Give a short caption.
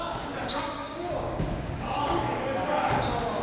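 A basketball bouncing on a gym floor during play, amid players' indistinct shouts and calls, all echoing in a large gymnasium.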